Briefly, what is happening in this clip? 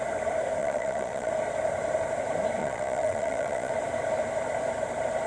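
Steady rushing of a shallow river flowing over and between rocks.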